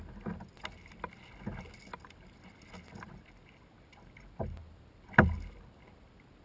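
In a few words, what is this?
fish splashing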